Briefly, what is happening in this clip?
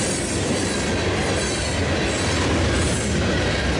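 Canadian National freight train's cars rolling steadily past, wheels clacking in a continuous stream over the rail joints, with a faint high wheel squeal now and then.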